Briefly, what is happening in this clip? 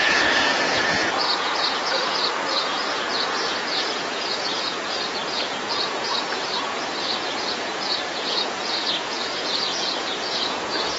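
Rural outdoor ambience.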